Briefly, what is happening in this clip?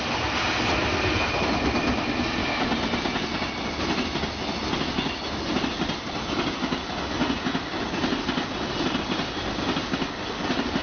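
Container freight train hauled by a JR Freight EF210 electric locomotive passing at close range, with a loud, steady high hiss throughout.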